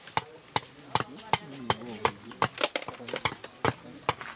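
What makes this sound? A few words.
hatchet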